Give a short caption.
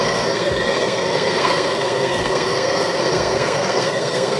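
Steady hissing roar of a small handheld gas torch, starting abruptly and burning evenly, used to heat and melt plastic to seal a crack in a stock tank.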